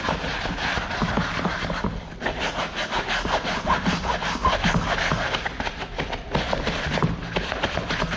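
A brush scrubbing the inside of a fabric slip-on Vans shoe in quick back-and-forth strokes, with a short pause about two seconds in.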